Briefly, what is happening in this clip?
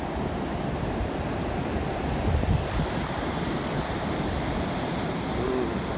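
Steady noise of ocean surf breaking on a beach, with wind buffeting the microphone.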